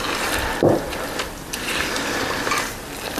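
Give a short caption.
A utensil stirring a thick, sticky mixture of oats and cocoa in a stainless steel bowl.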